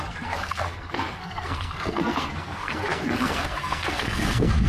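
Water sloshing and trickling, with small knocks and a louder splash about four and a half seconds in.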